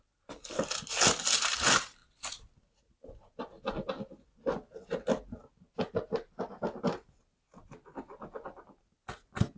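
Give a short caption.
Rustling and crinkling of packaging being handled: a nylon drawstring bag, tissue paper and a football boot turned over in the hands. The sound comes in short bursts with brief pauses between.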